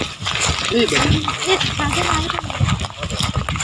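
Footsteps on dry grass and hard ground, faint scuffs and crunches, with a faint wavering call from a distance about a second in.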